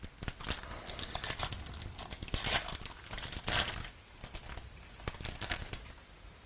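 Foil trading-card pack wrappers being torn open and crinkled by hand: a run of sharp crackles, loudest about halfway through, dying away near the end.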